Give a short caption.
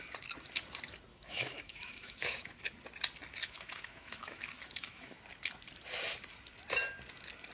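Close-up eating sounds of braised pig's trotter: wet chewing and mouth smacks, with the skin and meat being torn apart by hand. The sounds come as irregular short smacks and clicks.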